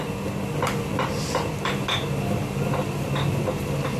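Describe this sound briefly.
Black pepper being crushed.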